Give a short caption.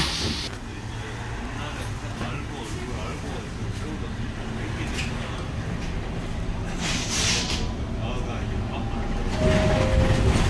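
Cabin noise inside a Woojin Apollo 1100 electric city bus pulling away from a stop and driving.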